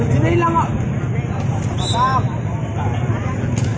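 Scattered voices of people around the court calling out in short phrases, a few seconds apart, over a steady low hum.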